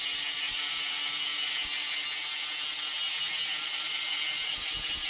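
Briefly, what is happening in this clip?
Handheld angle grinder with an abrasive disc grinding steel.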